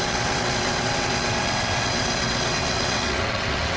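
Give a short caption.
Scania R490 crane truck's diesel engine running steadily to drive the hydraulics while its knuckle-boom loader crane unfolds, with a steady whine over the engine.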